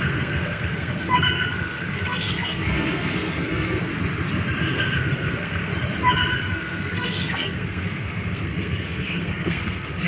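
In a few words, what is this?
bird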